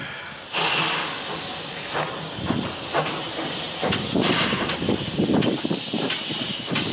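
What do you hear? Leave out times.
Small steam tank locomotive letting off steam in loud hissing bursts, four in all, as it moves off slowly. Uneven low puffs run underneath.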